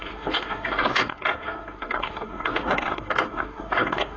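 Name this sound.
chain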